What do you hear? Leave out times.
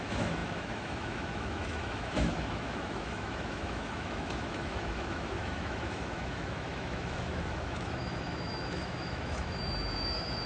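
Fire engines' diesel engines running steadily at idle in the station bays.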